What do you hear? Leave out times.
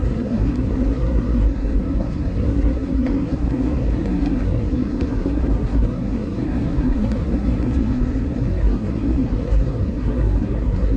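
Steady low drone inside the passenger cabin of an Airbus A321neo, with a few faint steady hum tones over it.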